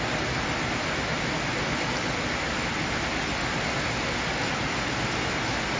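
Steady rain hiss mixed with the low sound of idling diesel bus engines, an even wash of noise with no breaks.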